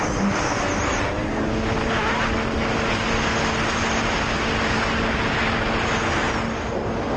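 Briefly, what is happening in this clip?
2000 Sea-Doo GS personal watercraft's two-stroke engine running at a steady pitch over the rush of wind and water.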